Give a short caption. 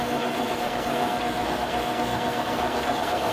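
Epson SureColor F100 sublimation inkjet printer running with a steady, fairly faint mechanical hum.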